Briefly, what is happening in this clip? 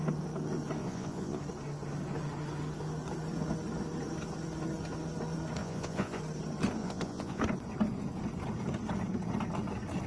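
Ride-on battery-electric locomotive running along the track: the traction motor and drive hum with a steady tone while the wheels click and rattle over the rails.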